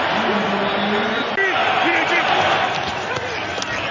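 Stadium crowd noise, a steady din, with a man's voice calling out faintly over it in the first couple of seconds.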